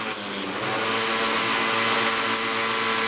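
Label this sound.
chain grinder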